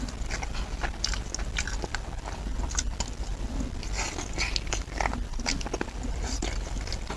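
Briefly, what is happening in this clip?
Close-miked eating of pork: wet chewing and smacking with many small clicks and crunches, the food handled with bare fingers. A steady low hum runs underneath.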